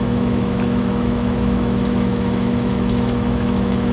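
Steady electrical mains hum, with a few faint light clicks from a plastic model-kit sprue being handled.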